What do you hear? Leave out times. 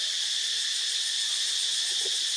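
Steady outdoor insect chorus, a continuous high buzzing hiss, with a few faint short low calls now and then underneath.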